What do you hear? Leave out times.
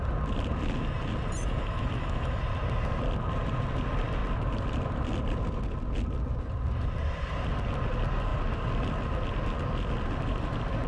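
Steady rush of wind and road noise on the microphone of a riding bicycle, with a low rumble throughout.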